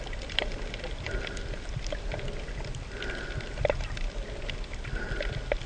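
Underwater ambience picked up by a camera in shallow rocky water: a steady low rumble of water movement with scattered clicks and crackles, and a brief muffled tone that recurs about every two seconds.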